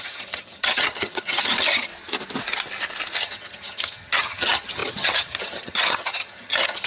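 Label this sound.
knocking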